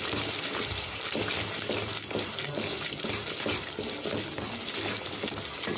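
Wooden spoon stirring and scraping a thick yogurt-and-onion masala around a steel karahi, with a short scrape about twice a second over a steady sizzle of frying.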